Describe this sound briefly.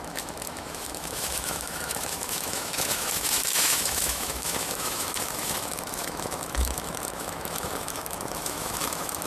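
Small fire catching in dry twigs and tinder: scattered sharp crackles and snaps, with rustling of dry twigs being handled and laid onto the flames.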